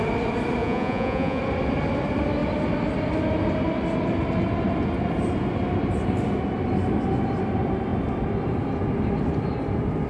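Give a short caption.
Metro train pulling out of an underground station.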